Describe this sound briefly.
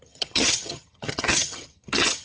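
Slime being worked by hand, giving a string of short, sharp squishes and pops.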